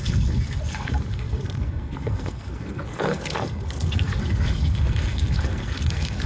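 Water being poured from a cut-down plastic container into a plastic jerrycan, a steady trickling pour. There is a brief louder noise just after two and a half seconds in.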